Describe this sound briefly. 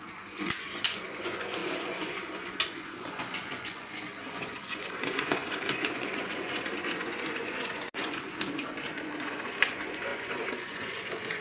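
Bachmann OO gauge Class 56XX model tank engine running over the track and pointwork, its small motor and gears whirring and its wheels clicking over rail joints and points. The sound swells and fades as the loco comes nearer and goes away.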